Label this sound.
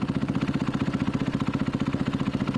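motorcycle engine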